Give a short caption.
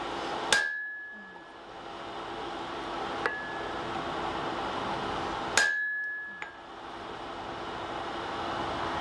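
Hammer blows on a handled hot punch being driven into a glowing wrought-iron hammer blank on the anvil.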